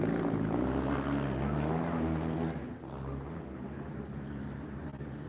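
Racing engine of a motocross sidecar outfit on the circuit, running loud at a steady pitch, then dropping away about three seconds in to a lower engine drone.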